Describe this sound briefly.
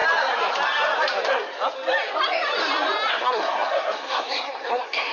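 A crowd's chatter in a room: many voices talking over one another at once, with no one voice standing out.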